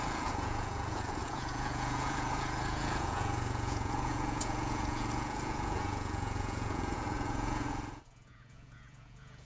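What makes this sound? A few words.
motorcycle engine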